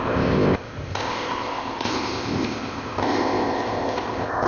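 Tennis ball struck with a racket on an indoor court: a couple of sharp single hits over a background hiss that changes abruptly a few times.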